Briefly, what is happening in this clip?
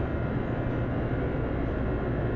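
Steady hum and hiss of a fast-food restaurant's ventilation and kitchen equipment.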